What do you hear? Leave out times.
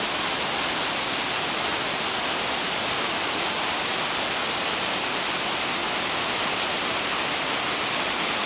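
Potomac River whitewater at high stage pouring through a rocky channel.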